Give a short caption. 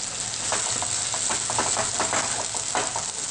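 Masala of tomato and ground spice pastes sizzling in oil in a kadai, with a metal spatula stirring it and scraping and clicking against the pan again and again.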